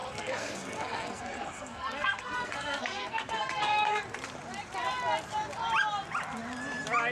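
Many overlapping voices of spectators and players calling out across a softball field, with several short, high-pitched rising shouts.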